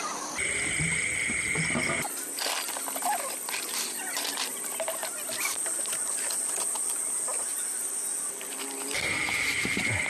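Night insects chirring in steady, high continuous tones, a second lower chorus joining in at times. Light clicks and taps sound through the middle.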